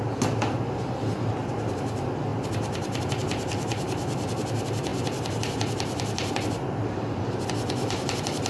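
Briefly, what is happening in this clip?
Plastic sand toys, a scoop-strainer and a small shovel, scraping and crunching through kinetic sand in a plastic tub.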